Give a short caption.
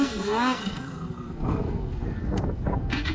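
Two-stroke snowmobile engines idling and blipping the throttle, the pitch wavering up and down.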